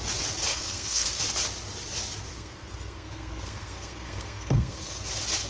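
Thin plastic grocery bags rustling and crinkling as groceries are pulled out, in bursts, with one sharp thump about four and a half seconds in.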